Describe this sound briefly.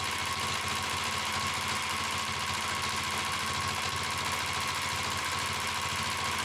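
Domestic sewing machine stitching continuously at high speed during free-motion quilting, with a steady whine.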